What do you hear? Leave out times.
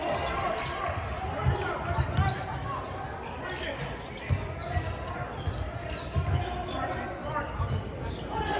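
Basketball bouncing on a hardwood gym floor with the running thumps of play, amid voices of players and spectators echoing in a large hall.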